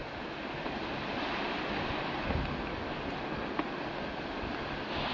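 Steady noise of sea surf, with wind on the microphone; it gets louder and hissier about five seconds in.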